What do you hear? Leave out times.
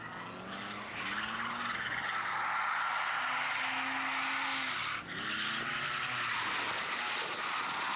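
BMW E36 coupe's engine revving up and falling back again and again through the corners, with tyres squealing as the car slides. The sound breaks off sharply a few times where the footage is cut.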